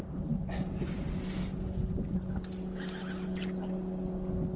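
Outboard motor running steadily at a low, even speed, with wind buffeting the microphone. Two brief hissing sounds come about a second in and about three seconds in.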